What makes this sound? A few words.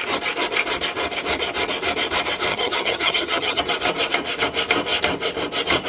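file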